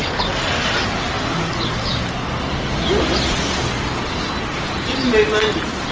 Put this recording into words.
ambience recording by NUST communication students, ZOOM H2n